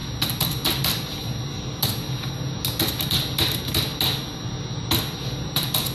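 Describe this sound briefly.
Typing on a computer keyboard: irregular key clicks in quick runs with short gaps between them.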